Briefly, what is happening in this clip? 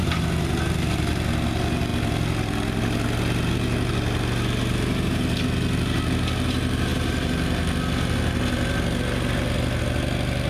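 Zero-turn riding mower engine running steadily while cutting long, month-old grass.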